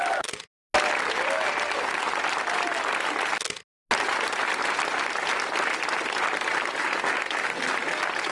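Crowd applauding, a dense steady clapping. It drops out to silence twice, briefly, about half a second in and about three and a half seconds in, where the recording is cut.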